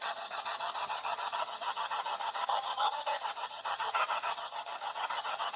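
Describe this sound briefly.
Spirit box, a radio rapidly sweeping through stations, giving out a steady hiss of static, finely chopped as it scans.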